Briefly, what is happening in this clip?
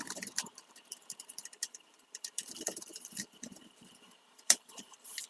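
A baby wipe rubbed over a glossy laptop screen in rapid back-and-forth strokes.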